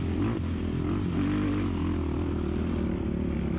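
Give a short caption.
Off-road racing motorcycle's engine running hard, its pitch rising and falling constantly with the throttle.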